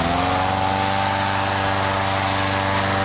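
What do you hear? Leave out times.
Hot air balloon inflator fan's engine spinning up.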